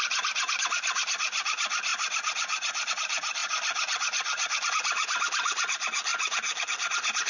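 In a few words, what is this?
hacksaw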